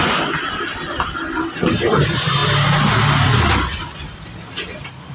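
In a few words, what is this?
saw adapter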